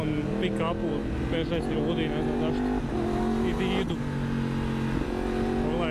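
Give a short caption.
2018 Yamaha R1's inline-four engine running under way, its note rising and falling several times as the bike accelerates, shifts and eases off.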